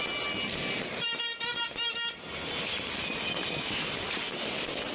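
Aerial fireworks crackling and popping against a continuous din. A horn sounds about five short toots in quick succession about a second in, and a thinner high steady tone comes in twice.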